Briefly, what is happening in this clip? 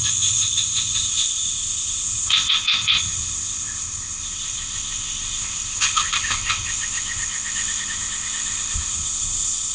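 Swamp frogs calling in short runs of four to six quick, sharp notes, four runs in all.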